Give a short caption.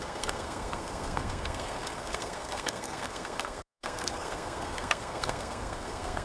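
Steady rain falling, with many single drops ticking sharply against the even hiss.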